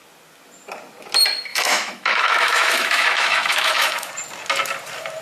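A door's metal lever handle and latch clicking, with the key hanging in the lock jingling, about a second in; then a couple of seconds of rushing noise as the door swings open, fading near the end.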